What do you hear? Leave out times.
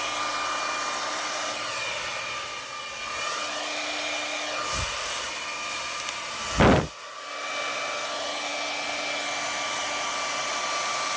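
Handheld hair dryer running steadily, a constant rush of air with a steady motor whine.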